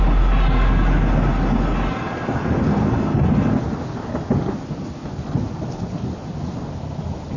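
A low rumbling noise, loud at first and fading over the whole stretch. A deep held low tone underneath it stops about one and a half seconds in, and a few deeper booms come later.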